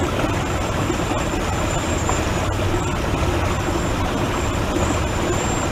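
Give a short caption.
Steady, even outdoor hiss through a trail camera's microphone, with a faint high-pitched whine coming and going.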